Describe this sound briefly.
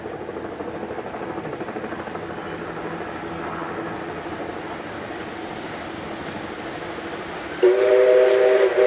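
Steam locomotives working hard on parallel tracks, their exhaust growing louder as they approach.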